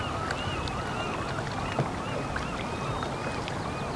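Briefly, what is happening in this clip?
Steady open-water ambience, a soft even wash of water and air.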